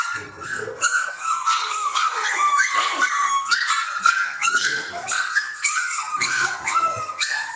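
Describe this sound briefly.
Three-week-old Jamthund (Swedish Elkhound) puppies whining and yelping all at once, many short rising and falling cries overlapping without a break, as the litter crowds the mother to nurse.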